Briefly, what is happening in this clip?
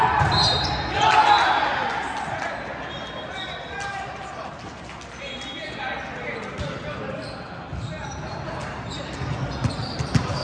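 Indoor volleyball play in a large gym: the ball struck and bouncing on the court.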